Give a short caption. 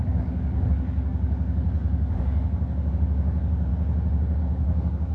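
A BART Fleet of the Future train car running at speed, heard from inside the car: a loud, steady low rumble with a fixed low hum.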